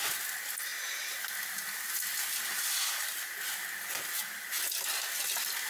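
Rustling and scattered short knocks as a person shifts and lies down on a sleeping platform of wooden poles covered with a woven mat, with more going on in the second half.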